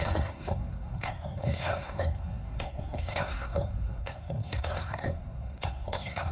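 Metal fork stirring thick mashed potato and shredded cheese in a stainless steel pot, in repeated scraping strokes with a sharp clink of the fork against the pot about every second and a half.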